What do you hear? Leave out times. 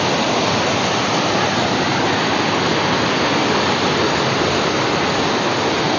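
Waterfall and the shallow rocky stream below it, water rushing steadily.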